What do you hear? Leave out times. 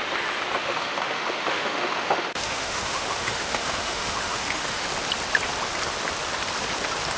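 Steady rain falling, with scattered drop ticks.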